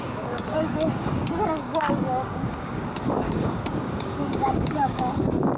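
People's voices in the background, not close to the microphone, with a string of light high ticks. A rush of noise comes in near the end.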